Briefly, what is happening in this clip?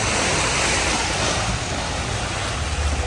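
Steady rush of surf on a shore, with wind buffeting the microphone as a low rumble.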